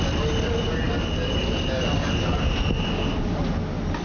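Steady, loud engine rumble of fire apparatus running at the fire scene, with a continuous high-pitched whine over it that cuts off about three seconds in. Faint voices in the background.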